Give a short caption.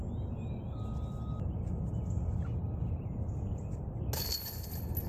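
Low, steady wind rumble on the microphone with a few faint bird chirps.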